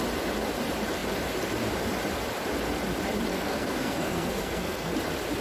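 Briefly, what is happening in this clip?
Water splashing and pouring steadily as a turning wooden water-scooping wheel (Wasserschöpfrad) lifts it in its buckets and lets it spill back down.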